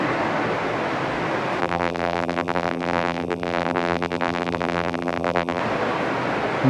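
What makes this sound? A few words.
background noise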